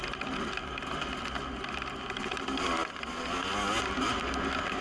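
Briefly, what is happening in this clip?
Single-cylinder 250 cc two-stroke engine of a KTM SX250 dirt bike, breathing through a Pro Circuit R-304 stainless shorty silencer, ridden hard on and off the throttle.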